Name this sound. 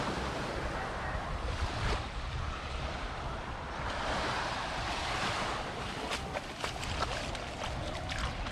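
ocean waves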